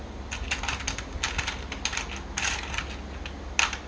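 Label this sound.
plastic parts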